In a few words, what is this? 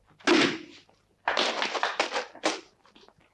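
thud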